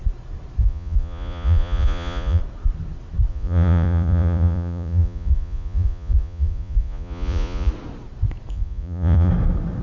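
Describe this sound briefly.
Soundtrack of slow, heavy breathing.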